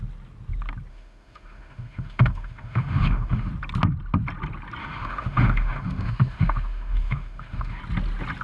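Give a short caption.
Kayak paddling.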